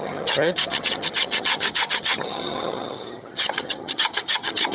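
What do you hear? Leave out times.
Orange peel being grated on a stainless steel box grater.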